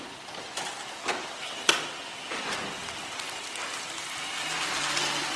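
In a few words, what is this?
car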